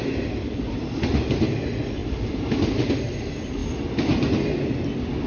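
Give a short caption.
Freight train cars rolling past, with a steady rumble and a clickety-clack of wheels over rail joints.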